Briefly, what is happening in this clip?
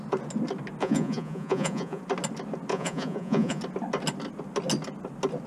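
Hand socket ratchet clicking on a bolt on the van's gearbox, with clanks of the metal socket and extension bar against the fittings.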